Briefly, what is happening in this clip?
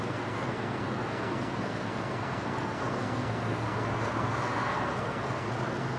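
Steady low drone from the 1,000-foot bulk freighter American Integrity passing close by, over a constant rush of water along its hull.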